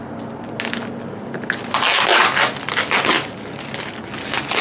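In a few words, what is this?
plastic wrap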